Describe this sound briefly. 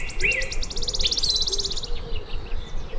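Small birds calling and singing over a steady background noise.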